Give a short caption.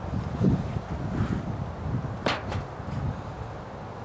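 Sharp metal clicks from adjusting the jaws of a hand-lever belt-lacing machine for clipper belt links.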